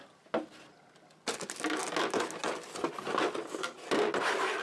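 Plastic model-kit sprue being handled and shifted on the work surface: a couple of light clicks, then from about a second and a half in a loud run of rustling, scraping and clicking that dies down near the end.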